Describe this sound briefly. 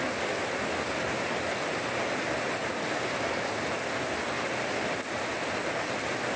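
Steady rain falling on a wet paved courtyard, splashing on the paving, with no change in strength.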